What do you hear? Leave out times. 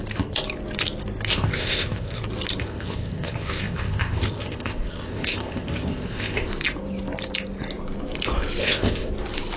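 Close-up chewing and biting of a mouthful of fried rice and chicken curry eaten by hand, with many small wet clicks.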